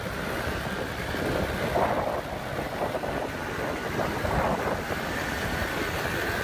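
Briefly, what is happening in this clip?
Quad bike (ATV) engine running while riding over sand, its pitch rising and falling as the throttle changes, with wind rushing over the microphone.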